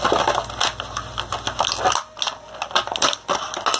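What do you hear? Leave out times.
Stiff clear plastic toy packaging crackling and crinkling as it is handled and opened, with many sharp snaps and clicks.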